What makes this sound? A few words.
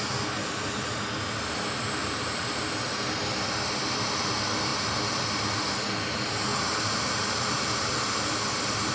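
hot air station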